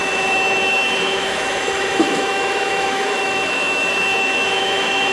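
Zelmer electric mixer running steadily on its stand, beaters whisking egg whites in the bowl, with a steady motor whine.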